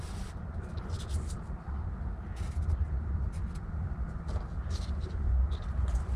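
A marker scratching in short strokes along the edge of a paper template on a steel plate, over a steady low rumble.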